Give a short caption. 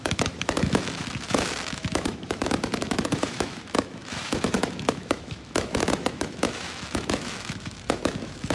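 Aerial fireworks display in a rapid barrage: booming shell bursts and crackling with no pause.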